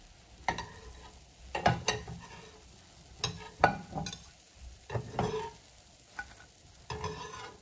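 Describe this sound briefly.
Pancakes sizzling in a nonstick pancake pan, with a spatula scraping and tapping against the pan many times as they are flipped and lifted out.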